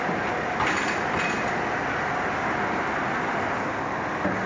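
City street ambience: a steady wash of road traffic noise, with two short clatters about half a second in and a softer knock near the end.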